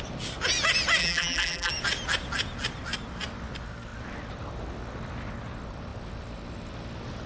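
A man laughing in a quick run of short, high-pitched bursts, from about half a second in to about two and a half seconds in, over a steady low rumble of wind on the microphone of the moving camera.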